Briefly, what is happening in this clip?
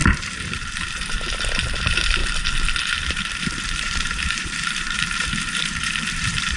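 Underwater ambience: a steady crackling hiss.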